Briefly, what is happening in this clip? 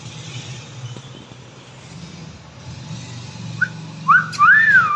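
Indian ringneck parakeet calling.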